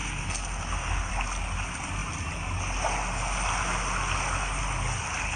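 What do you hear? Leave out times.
Shallow seawater sloshing and splashing around a wader's hand and feet, with a few louder splashes, over a steady low rumble.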